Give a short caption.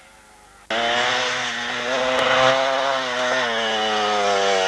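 Two-stroke racing motorcycle accelerating hard, its engine note climbing and dropping again and again through the gears. It fades as the bike moves away.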